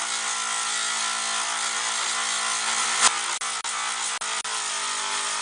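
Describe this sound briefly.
Small electric angle grinder running steadily as it grinds down a bicycle frame tube where bracket nubs were cut off.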